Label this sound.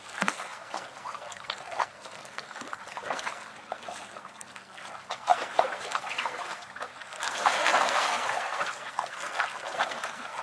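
water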